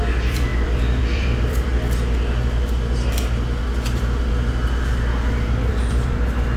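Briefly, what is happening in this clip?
Stiff glossy Topps Chrome baseball cards being flipped through by hand, one card slid off the stack at a time, each with a short crisp flick or click at irregular intervals. A steady low hum runs underneath.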